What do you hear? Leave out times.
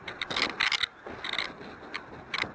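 Model rocket's onboard mini camera picking up the rocket as it descends: irregular scraping, rattling and knocking of the camera and airframe.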